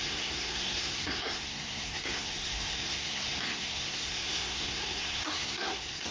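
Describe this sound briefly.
Beef intestines and heart sizzling steadily on a hot griddle, with sharp clicks of tongs against the meat and griddle plate as the pieces are turned, in clusters a few times.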